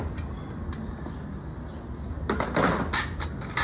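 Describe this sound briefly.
Portable butane camp stove being handled on a metal mesh table, its fuel canister compartment opened.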